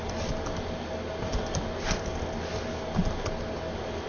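Typing on a computer keyboard: irregular, quick key clicks as a name is entered, over a faint steady hum.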